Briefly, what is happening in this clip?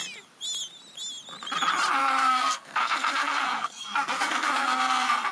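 Adelie penguins calling in their colony.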